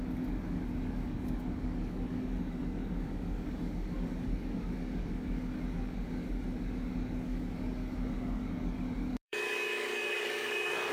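Steady low machinery hum of a ferry, with a deep rumble and a couple of steady low tones. About nine and a half seconds in it cuts off abruptly and gives way to a higher-pitched steady machine whine.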